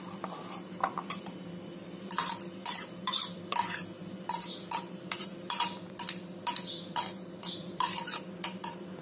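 A glass bowl and utensils clinking and scraping against a steel mixer-grinder jar as soaked poha is scraped into it. The sharp clinks begin about one and a half seconds in and come quickly near the end, over a low steady hum.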